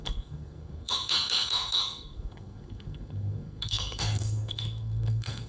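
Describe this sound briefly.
Hard plastic clicking and rattling as a candy-shaped plastic correction tape is handled, in three clusters of sharp clicks.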